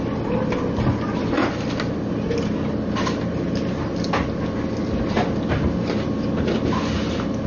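Fork clicking and scraping against a clear plastic takeout salad container as salad is tossed and picked at, with one sharp, louder clack a little over a second in. A steady low hum runs underneath.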